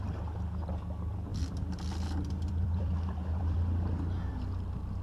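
Boat engine running with a steady low hum while trolling, and a brief splash of water about one and a half seconds in.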